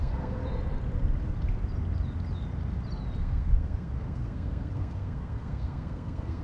Dg. 2a Sur, Bogotá, Colombia - Conjunto residencial Banderas
This place is a residential complex located in the town of Kennedy, it is a stratum 3 neighborhood. This place has a calm atmosphere, with many birds around, a water fountain, cars and dogs barking and from time to time people talking.
This audio was recorded at 4 in the afternoon, using the shure vp88 microphone and a Focusrite 2i2 interface.